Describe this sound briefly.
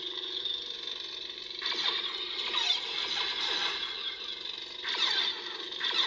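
Lit neopixel lightsaber humming steadily from its Proffie sound board through the hilt's speaker, the hum sliding up and down in pitch as the hilt is moved.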